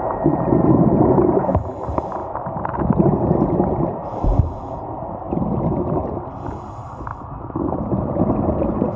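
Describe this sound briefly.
Scuba regulator breathing heard underwater through the camera housing.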